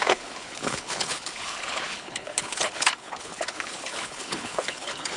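Elephants browsing on leafy branches: leaves rustling, with scattered sharp snaps and cracks of twigs breaking, the loudest about half a second in and about three seconds in.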